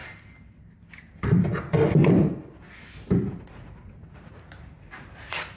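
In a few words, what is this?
cordless drill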